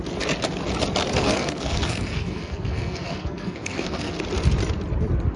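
Newspaper wrapping rustling and crinkling as a bowl is unwrapped and handled, with a low bump near the end.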